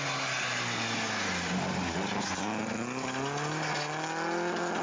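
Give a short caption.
Talbot Sunbeam rally car's engine passing close by at speed.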